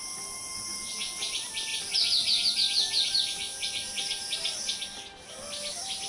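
Insects droning steadily, with a fast run of short repeated chirps starting about a second in.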